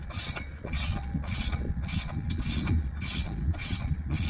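Hand ratchet worked in steady strokes, a short burst of clicking about twice a second, as a fitting on a steel fence rail is tightened.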